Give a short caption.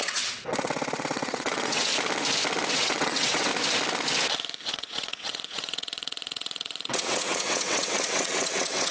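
A run of different airsoft guns firing in quick succession. It opens with a single sharp shot from a 40mm airsoft grenade launcher pistol throwing a spray of BBs. After a brief lull come long strings of rapid full-auto fire from airsoft rifles, changing character several times.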